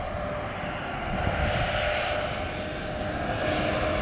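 Twin-engine jet airliner on final approach, coming in low to land: a loud engine rumble with steady whining tones over it, growing a little louder toward the end.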